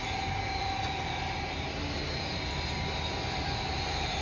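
Steady hum of machine-shop machinery, a motor running with a few constant whining tones, while the lathe's chuck stands still. A light click comes right at the start.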